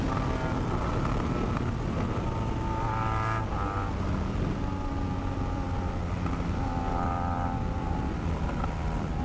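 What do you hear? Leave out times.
BMW R1200 GS Adventure's boxer twin under hard acceleration on the highway.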